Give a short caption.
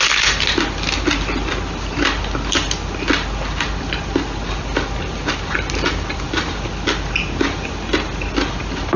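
A man chewing and crunching food, with scattered wet mouth clicks and the crisp crackle of a fresh cabbage leaf being peeled and handled.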